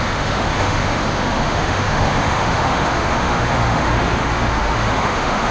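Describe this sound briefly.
Steady city street traffic: cars and other vehicles driving past on the road alongside, a continuous rumble and tyre noise.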